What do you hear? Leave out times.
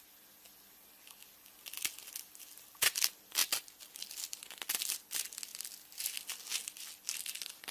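Kinder egg wrapper being torn open and crinkled by hand.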